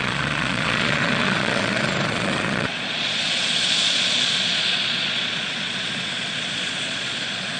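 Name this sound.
helicopter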